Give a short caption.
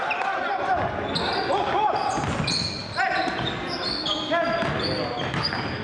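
Basketball game in a gym: the ball bouncing on the hardwood floor, short high sneaker squeaks and players' voices calling out, all echoing in the hall.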